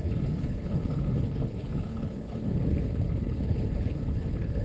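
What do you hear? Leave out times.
A small fishing boat's motor running steadily in the background.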